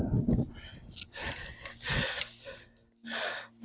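Hard breathing of a climber working a steep overhanging route: short, forceful exhalations about once a second, some with a faint voiced sigh. A gust of wind rumbles on the microphone at the start.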